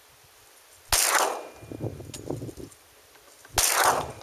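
Two shots from a Glock 20 pistol in 10mm Auto, about two and a half seconds apart, each followed by a trailing echo.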